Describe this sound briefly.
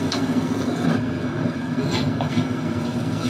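Ground spice paste sizzling in oil in a wok while a metal spatula stirs it.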